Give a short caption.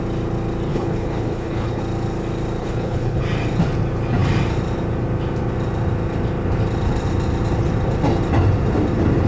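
JR West 207 series electric train heard from the driver's cab: a steady electrical hum while it stands.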